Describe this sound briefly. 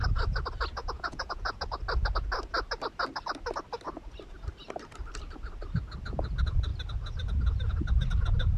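Chukar partridges calling in rapid runs of clucking chuk notes.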